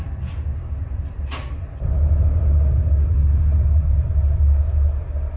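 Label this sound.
ship engine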